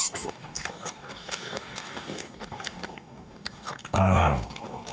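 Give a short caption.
A person eating cup ramyeon: noodles slurped and chewed, broth sipped from the paper cup, with small clicks of chopsticks and mouth sounds.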